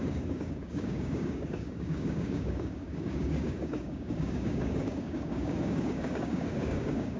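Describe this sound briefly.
Freight train of tank cars and covered hoppers rolling past close by: a steady heavy rumble of steel wheels on rail, with a running clatter of clicks as the wheels pass over the track.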